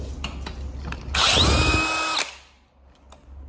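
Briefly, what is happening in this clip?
Cordless drill/driver backing out the two screws that hold the e-bike's disc-brake caliper to the frame. The motor whirs in short bursts.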